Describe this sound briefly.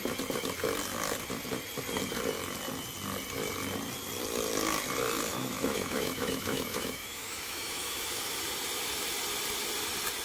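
Electric hand mixer running, its twin beaters whisking egg yolks into creamed butter and sugar in a stainless steel bowl, with a steady motor whine over the rattle and scrape of the beaters in the mixture.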